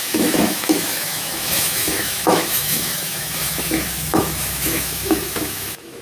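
Spatula stirring pav bhaji vegetables as they sizzle in a metal pan, with a few sharp scrapes of the spatula against the pan. The sizzling cuts off suddenly near the end.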